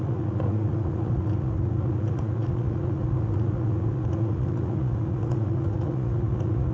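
A few faint, scattered computer mouse clicks over a steady electrical hum from the recording setup.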